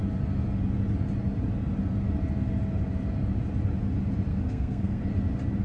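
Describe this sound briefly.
Steady cabin noise of a Boeing 787-9 in its climb after takeoff: a deep, even rumble of the GE GEnx-1B turbofan engines and rushing air, heard from inside the cabin, with a faint steady whine over it.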